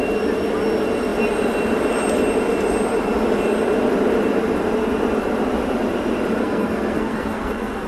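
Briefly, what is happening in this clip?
Articulated electric tram passing close by on street rails.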